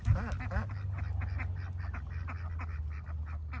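Ducks quacking and chattering in a rapid run of short calls, with a thump about a third of a second in.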